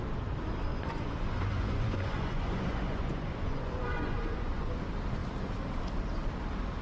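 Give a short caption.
City street ambience heard while walking: a steady low rumble of traffic and urban background noise, with scattered voices of passers-by.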